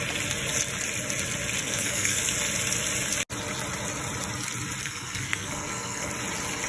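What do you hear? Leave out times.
Oil sizzling steadily in a frying pan as garlic, lemon slices and salmon steaks fry.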